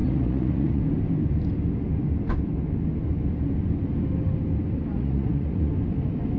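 Steady low rumble of a vehicle in motion, even throughout, with one short click about two and a half seconds in.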